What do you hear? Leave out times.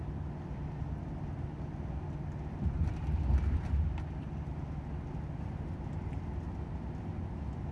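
Volvo FH 500 truck's diesel engine running steadily at cruise, a constant low drone with road noise.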